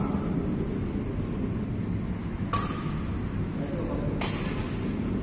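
A few sharp taps and clicks over the low murmur of a large sports hall. The loudest comes about two and a half seconds in and rings briefly; two lighter ones follow near the end.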